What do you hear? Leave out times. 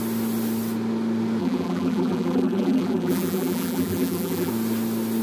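Paint spray gun hissing as paint is sprayed onto a car, over a steady machine hum.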